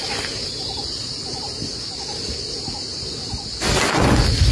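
Steady, faint high insect chirring. Near the end, a loud brief flurry of rustling as the captured red junglefowl rooster flaps its wing.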